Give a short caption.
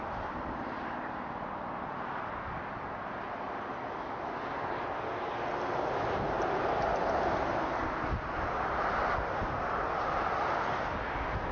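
Motorway traffic of lorries and cars passing.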